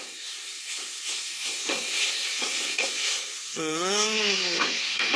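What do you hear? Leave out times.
Sofrito of onion and spices sizzling in a hot frying pan as it is stirred, with scrapes and taps of the utensil against the pan. The sizzle grows louder across the stretch.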